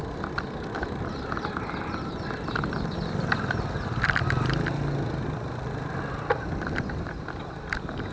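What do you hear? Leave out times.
Steady wind and road rumble on a camera riding along a rough rural road, with irregular clicks and rattles from bumps.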